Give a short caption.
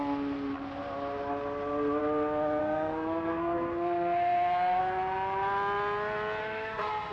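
Yamaha R6 sport bike's 599 cc inline-four engine running at high revs under way.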